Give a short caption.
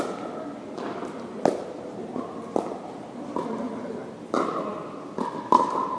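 Pickleball rally.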